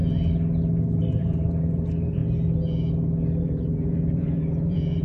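A steady low engine-like hum runs throughout, with short high bird chirps coming every second or so over it.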